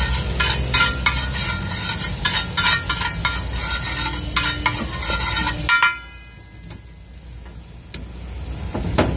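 Metal spatula scraping and tapping on a large flat iron tawa while an egg mixture is stirred and fried, giving repeated ringing metallic clicks over a sizzle and a steady low hum. About six seconds in the scraping stops suddenly and the sound drops much quieter, with a single knock near the end.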